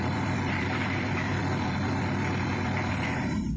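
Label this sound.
drilling rig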